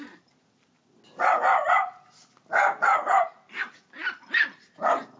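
Dogs barking during play, in quick runs of two or three short barks that start about a second in and keep coming.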